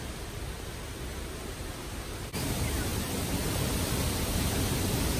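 Waterfall plunging into a pool: a steady rushing of falling water that turns suddenly louder and fuller about two seconds in.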